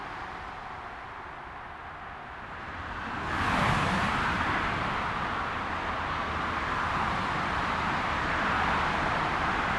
Nærum, Denmark - Vehicles on highway
Recording of vehicles passing on highway under a concrete overpass/bridge. MS recording with a Zoom H5 and the MSH-6 head. Figure 8 microphone oriented parallel to the road. Converted to stereo. No extra processing.
Danmark, 7 October